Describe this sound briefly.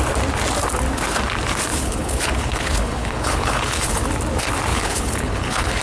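Footsteps of a person walking, heard as irregular sharp taps close to the microphone over a steady low rumble.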